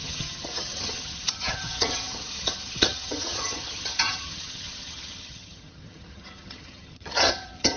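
Slotted steel spatula stirring and smashing potato filling in an aluminium kadai, scraping and tapping against the pan over a sizzle of hot oil. The sizzle dies down about four and a half seconds in, and a few louder scrapes come near the end.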